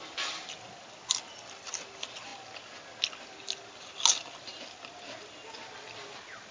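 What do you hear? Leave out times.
Crisp crunching and crackling of fried papad.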